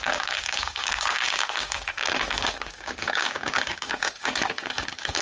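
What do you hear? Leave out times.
Thin clear plastic bags crinkling and crackling as they are squeezed and shaken out by hand.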